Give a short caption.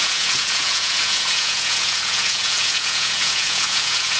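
A venison roast browning in hot vegetable oil in a skillet, with a steady, loud sizzle of frying.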